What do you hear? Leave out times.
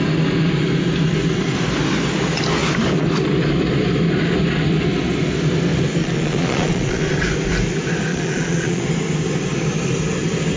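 A steady low mechanical hum.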